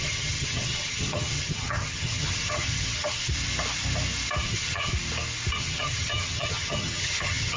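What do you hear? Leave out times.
Diced carrots and peas sizzling in a hot non-stick pan as a wooden spatula stirs them.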